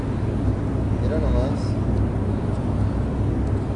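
A steady low rumble, with a person's voice briefly in the background about one and a half seconds in.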